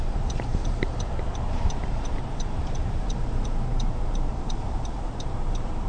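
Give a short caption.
Steady low engine and tyre rumble inside a Honda Civic's cabin as it drives.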